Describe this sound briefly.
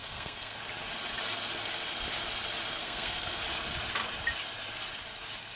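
Food sizzling in hot oil in a pan.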